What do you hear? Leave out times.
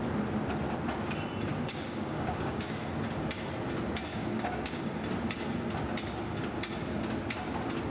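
Continuous-motion side sealer shrink-wrapping machine running.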